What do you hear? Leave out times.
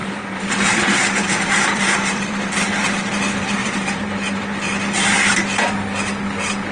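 Young-coconut husk trimming machine at work: its blade scrapes and shaves the husk off a young coconut, with sharp knocks of the metal lever and blade.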